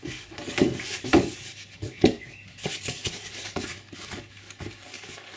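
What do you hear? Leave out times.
Hands handling a glued foam seat pad: rustling and scraping as the foam is rubbed and pressed, with a few sharp clicks as spring clamps come off.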